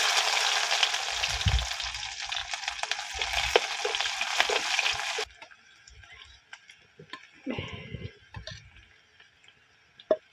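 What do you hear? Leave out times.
Food frying in hot oil in an iron kadai over a wood fire, stirred with a metal spoon.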